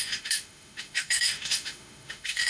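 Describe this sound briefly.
Handheld brake pipe flaring tool being worked on copper brake pipe to form a double flare.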